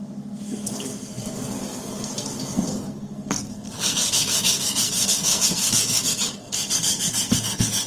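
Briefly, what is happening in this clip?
Steel knife blade rubbed rapidly back and forth on a wet waterstone, a steady scraping as the edge bevel is reprofiled toward the tip.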